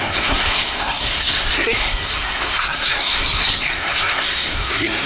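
Birds calling: short, high, falling chirps in small groups, about a half, two and a half and four and a half seconds in, over a steady outdoor hiss.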